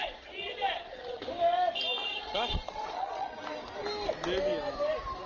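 Several people's voices calling out and talking over one another, with a brief high shrill call about one and a half seconds in.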